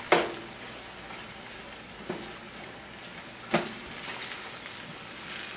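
Lentils and mushrooms sizzling in a skillet while being stirred with a wooden spoon, the spoon knocking against the pan three times over a steady hiss.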